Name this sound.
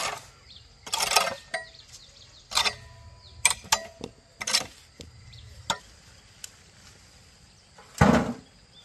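chopping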